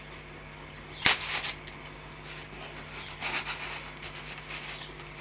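Hook-blade knife cutting around a circle in PVC foam board: a few short, sharp scraping strokes of the blade, the loudest about a second in and another near the end.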